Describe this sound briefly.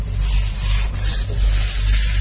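A palm and fingers brushing and rubbing across a sheet of paper close to the microphone, a dry swishing hiss that swells and fades with each stroke, with a few small ticks. A steady low hum runs underneath.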